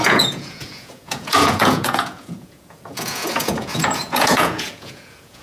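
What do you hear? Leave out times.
Plastic hood and body panels of a snowmobile being handled and pressed into place: a string of irregular knocks and rattling thuds, in two clusters with a quieter stretch of small clicks between.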